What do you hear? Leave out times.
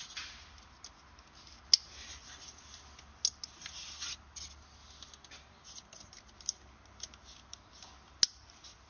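Hands working among wiring and parts in a car's engine bay: scattered sharp clicks and taps.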